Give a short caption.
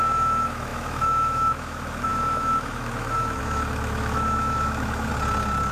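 Ford New Holland 675E backhoe loader's diesel engine running under load as it drives on gravel.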